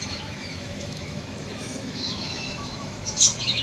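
Small birds chirping faintly over a low steady outdoor background, with one louder, short, high chirp a little over three seconds in.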